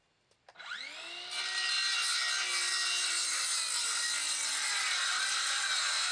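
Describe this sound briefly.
Handheld circular saw cutting a long run through a sheet of plywood on sawhorses.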